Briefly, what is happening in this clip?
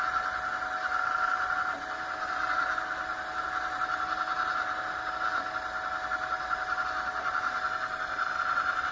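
Ultimaker 3D printer at work printing in wood PLA.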